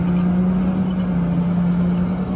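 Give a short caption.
Self-propelled forage harvesters at work chopping hay and blowing it into a silage trailer: a loud, steady machine drone with a strong hum.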